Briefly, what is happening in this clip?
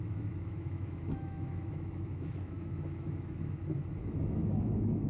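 Steady hum of a passenger van's idling engine and air conditioning inside the cabin.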